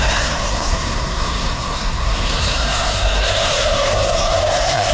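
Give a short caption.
A 5-inch FPV freestyle quadcopter's motors whining in flight, the pitch sweeping up and down irregularly as the throttle is worked through passes and manoeuvres.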